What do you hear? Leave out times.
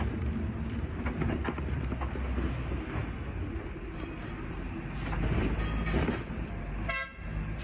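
Sixth-generation Hong Kong double-decker tram running along street rails with a steady low rumble, among city traffic.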